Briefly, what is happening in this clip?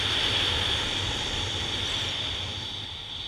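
Honda Nighthawk 750's air-cooled inline-four engine running steadily under way, heard from on the bike, with rushing wind noise.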